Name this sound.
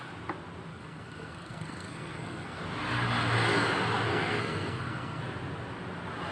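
traffic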